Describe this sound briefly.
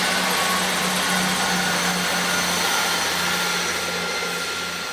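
Two coupled Class 158 diesel multiple units pulling away under power, their underfloor diesel engines running with a steady low note over wheel and rail noise.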